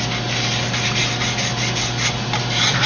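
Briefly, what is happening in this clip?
Wet sandpaper rubbed by hand over a varnished mahogany hull model slick with soapy water.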